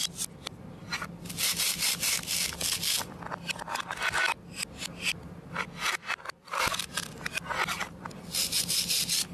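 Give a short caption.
Plastic toy knife sawing and scraping through velcro-joined plastic toy fruit on a plastic cutting board. It comes in repeated clusters of short rasping strokes with brief pauses, as the pieces are worked apart and handled.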